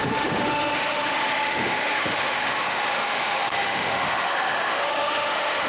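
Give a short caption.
Radio-controlled model aircraft in flight.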